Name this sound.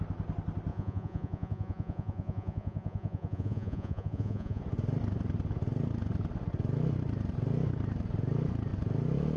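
motorcycle exhaust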